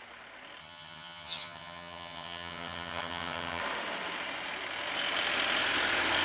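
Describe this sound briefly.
Road traffic passing close: vehicle engines and tyres grow steadily louder as they approach.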